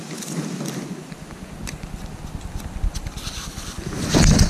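Light clicks and taps as a carbon fishing pole is handled and slid out over its rest, under a low rumble of wind on the microphone. About four and a half seconds in there is one short, loud bump, the loudest sound here.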